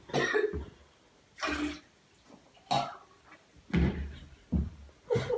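A person coughing in about six short, separate bursts, the loudest about four seconds in.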